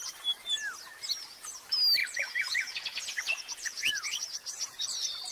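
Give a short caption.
Several songbirds singing and calling over one another: quick high chirps and whistles.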